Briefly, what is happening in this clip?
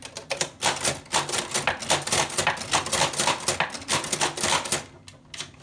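1890s Chicago No. 1 typewriter being typed on fast: a rapid run of sharp clicks as its hammer strikes the paper against the rotating cylindrical type element. The typing is broken by a few short pauses.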